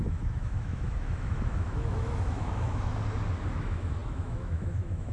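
Steady low wind rumble on the microphone of a camera carried by a rider moving on an electric unicycle, with road traffic rushing by. The traffic swells in the middle of the stretch and then fades.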